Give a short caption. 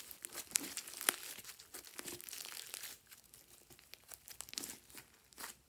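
Hands squishing and pressing a large mass of slime mixed with foam beads: sticky crackling and popping in dense runs, with a couple of short quieter pauses.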